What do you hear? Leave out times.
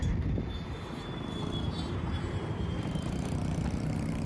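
Highway traffic going by close: the engines and tyre noise of passing trucks, cars and motorcycles.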